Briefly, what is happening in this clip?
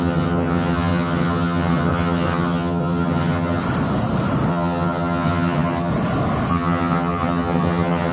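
Propane gas torch on a long lance burner, burning steadily with a loud, continuous rushing noise as it heats the sealed joint around a fresh tarmac patch.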